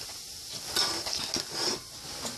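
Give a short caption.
Scattered light clicks and knocks of objects being handled on a tabletop.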